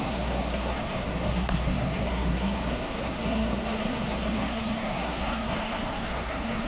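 Aquarium running steadily: water bubbling and trickling over a low pump hum, with one sharp click about one and a half seconds in.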